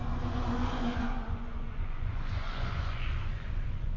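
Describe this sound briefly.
Heard from inside the cab, a semi-truck's diesel engine runs with a steady low rumble as the truck pulls away and drives along the road.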